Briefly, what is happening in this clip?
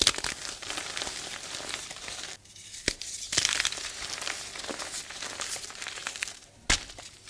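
Bare hands crushing and crumbling dyed green reformed gym chalk: a continuous dry, crunchy crumble of powder and chunks, with a few sharp cracks as firmer lumps break.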